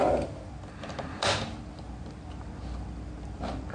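A mechanical pencil drawing a line along a drafting ruler on paper, a brief soft scratch at the start, then one sharp click about one and a half seconds in and a faint tick near the end as the pencil and ruler are handled.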